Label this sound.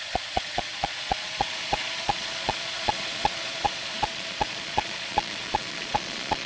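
aircraft engine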